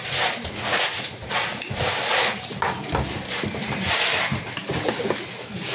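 A phone being handled close to its microphone: irregular soft rustles and a few clicks.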